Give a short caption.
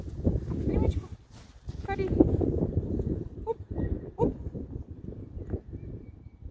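Wind buffeting the microphone in gusts.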